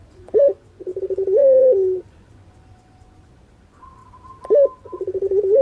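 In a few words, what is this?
dove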